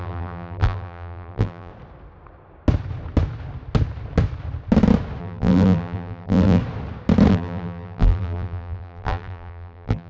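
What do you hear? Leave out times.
Daytime aerial fireworks shells bursting in an irregular series of sharp bangs, each trailing off briefly.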